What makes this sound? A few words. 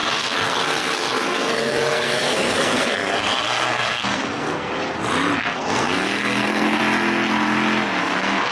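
race car engine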